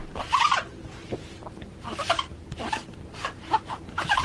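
Sticky-sheet lint roller rolled over a cat's fur in a series of uneven crackly strokes, the adhesive sheet pulling at the hair.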